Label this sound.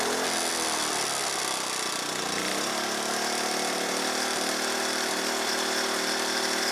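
generator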